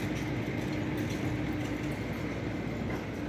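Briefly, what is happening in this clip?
Schwing SP 1400 stationary concrete pump running, a loud, steady machine drone with a held hum.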